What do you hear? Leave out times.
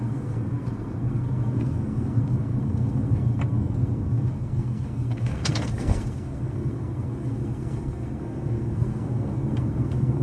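Car engine and tyre noise heard from inside the cabin, a steady low hum as the car climbs a paved country road.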